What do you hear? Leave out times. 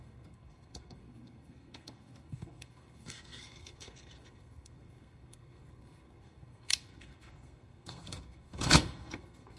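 Scattered clicks and taps of a plastic wall-mount back box and amplifier panel being handled and set against a wall, with several louder knocks as the plastic parts bump each other and the wall.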